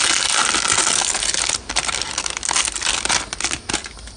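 Foil wrapper of a 1994-95 Fleer basketball card pack crinkling as it is torn open. The crinkling is dense at first, then thins to a few scattered crinkles and fades out near the end.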